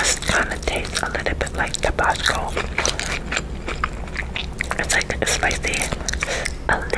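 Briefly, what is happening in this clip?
Close-miked eating of crispy spicy chicken McNuggets: crunchy bites into the fried coating and wet chewing sounds, coming in irregular clusters.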